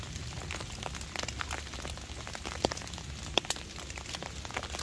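Rain pattering on a canvas tarp overhead, with scattered sharp ticks and pops, two louder ones about three seconds in, half a second apart.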